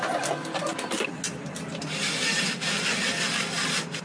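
Household handling sounds: a few light knocks and clicks of objects moved on a bedside table, then about a second of scratchy rubbing, as of wiping or handling items.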